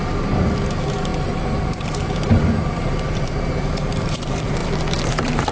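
Wooden toothpicks snapping and splintering as a car tyre rolls slowly over cucumbers skewered with them, squashing the cucumbers. The cracks come thicker in the second half, over the steady low hum of the car's idling engine.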